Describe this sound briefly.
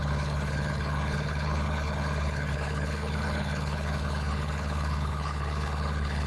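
Zetor 7245 tractor's four-cylinder diesel engine running steadily at constant revs while hauling a trailer loaded with logs.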